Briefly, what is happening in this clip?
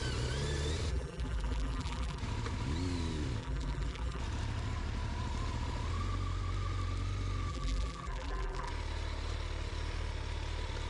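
Car engine and road noise heard from inside the cabin while driving slowly, the engine note rising and falling.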